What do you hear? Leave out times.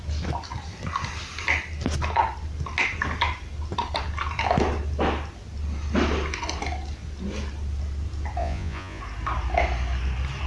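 A dog gnawing and chewing on a bone: irregular clicks and scrapes of teeth on bone, over a steady low hum.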